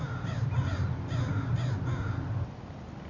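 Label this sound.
crow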